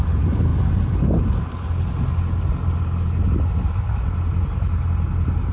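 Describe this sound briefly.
Narrowboat's diesel engine running steadily at cruising speed, a constant low hum with several even tones.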